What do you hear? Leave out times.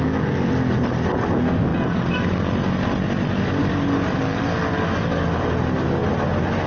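Small motorcycle engine running steadily while riding through floodwater, with the water splashing around the wheels.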